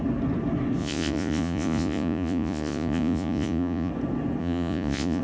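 A paintbrush working acrylic paint on a sketchbook page: a soft thump just after the start, then faint scratches and small clicks through most of the rest, over a steady low hum.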